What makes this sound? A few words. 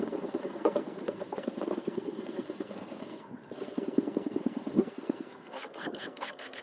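wood rubbing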